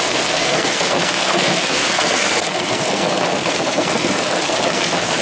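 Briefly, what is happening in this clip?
Hail and heavy rain pelting down in a dense, steady hiss, with hailstones up to about 1.25 inches across striking pavement and shingle roofs.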